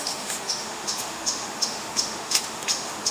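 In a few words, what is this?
dry leaf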